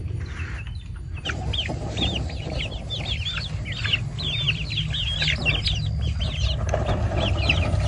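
A flock of young red pullets cheeping and clucking as they peck at scattered treats: many short, high calls overlapping, starting about one and a half seconds in, over a low steady rumble.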